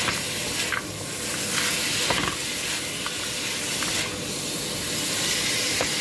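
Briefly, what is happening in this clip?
Pork ribs with corn and bell pepper sizzling in a frying pan. A spatula stirs them, scraping and now and then clicking against the pan.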